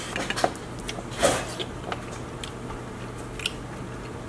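Scattered small clicks and crackles of king crab shell being handled and snipped with kitchen shears, with a brief louder rustle about one and a half seconds in, over a low steady hum.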